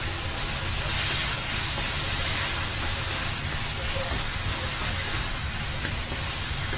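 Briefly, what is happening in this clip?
Onions and sliced meat sizzling in an iron wok over a gas flame as they are stir-fried with a wooden spatula.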